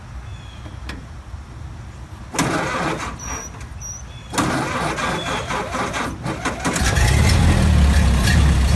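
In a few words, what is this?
truck engine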